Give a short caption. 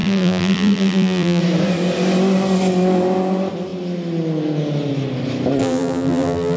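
BMW M3 (E30) hill-climb race car's engine revving hard, its pitch climbing through the gears and dropping back on lift-off again and again. The sound jumps abruptly a few times as shots from different roadside spots are cut together.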